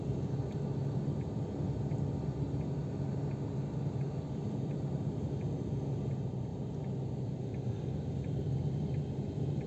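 Steady engine and road rumble of a moving vehicle, heard from inside the cabin, with a constant low hum.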